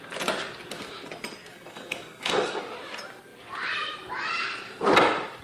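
A glass exterior door being opened and gone through: clicks of the knob and latch, a drawn-out squeak about three and a half seconds in, and a sharp knock, the loudest sound, about five seconds in.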